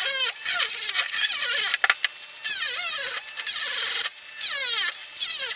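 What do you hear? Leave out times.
Small handheld cordless rotary tool grinding a hole through a small decorative piece in short on-off runs, its high whine sagging in pitch as the bit bites. The tool is too weak for the job, in its user's words not as powerful as a drill.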